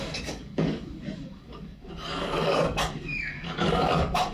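Rasping and rubbing of cloth being cut and handled on a tailor's cutting table, in a few short, irregular strokes.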